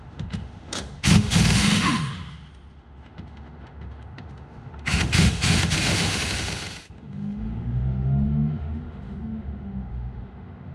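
Air impact wrench hammering out the hub-bearing bolts on a 2000 Chevy Malibu's front steering knuckle, in two loud bursts of a second or two each, followed by quieter rattling.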